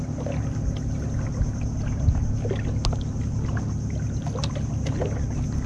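Water lapping and slapping against the wooden hull and bamboo outriggers of a small outrigger canoe, over a steady low hum, with a few light ticks and knocks.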